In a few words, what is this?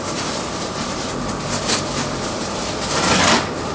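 plastic bag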